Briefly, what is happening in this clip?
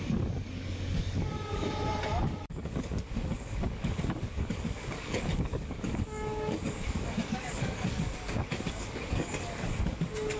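Passenger train running at speed, heard from the open doorway of a coach: wheels clattering over the rails with a steady rush of wind and running noise, and a few brief tones now and then.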